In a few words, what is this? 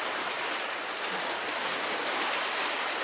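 water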